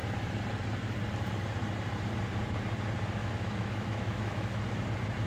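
Grow-tent ventilation fans running: a steady low hum with an even airy hiss over it.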